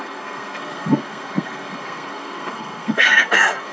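A man clearing his throat twice in quick succession near the end, over a low steady room hiss.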